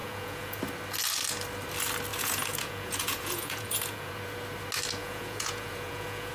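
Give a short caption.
A pile of old, partly rusty metal screws clinking and rattling as hands sift through them in a plastic tub and pick pieces out for sorting. The clinks come in irregular clusters of small sharp metallic clicks.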